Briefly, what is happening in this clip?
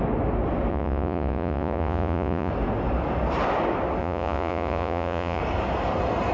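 R160 New York City subway train running on the rails, a loud steady rumble with a few sharp clicks from the wheels over rail joints.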